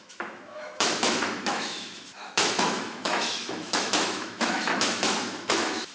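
Boxing gloves smacking into a trainer's hand-held pads in quick punch combinations, about a dozen sharp hits coming in flurries, each echoing briefly.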